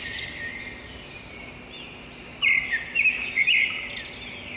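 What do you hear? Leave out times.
A songbird singing.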